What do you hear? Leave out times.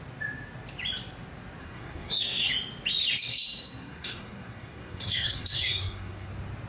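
Peach-faced lovebirds chirping.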